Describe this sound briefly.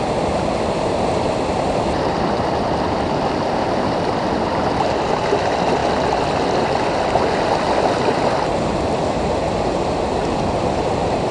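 The Gray Wolf River flowing: a steady, unbroken rush of water.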